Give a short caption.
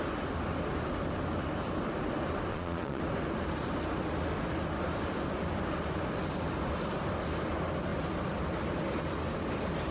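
Loud, steady running noise of an 81-717/714 'Nomernoy' metro train, heard from inside the passenger car as it travels through a tunnel: wheels on rails.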